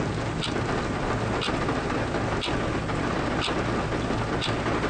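Clock ticking evenly, once a second, in a quiet room with a faint low hum.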